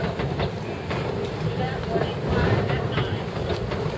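Wind buffeting the microphone over choppy water slapping against a boat's hull, with faint voices calling now and then.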